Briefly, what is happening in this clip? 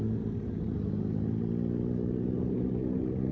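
Motorbike engine running while riding.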